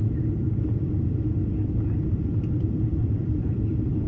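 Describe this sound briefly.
Steady cabin noise of a Boeing 767-400ER on approach with its flaps extended: its GE CF6-80C2 engines and the airflow make a loud, even rumble with a steady hum, heard inside the cabin.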